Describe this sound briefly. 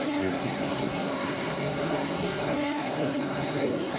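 CNC oscillating knife cutter running as it cuts cardboard: a steady, vacuum-like machine drone with a constant high whine and a lower buzzing hum that drops out briefly a few times.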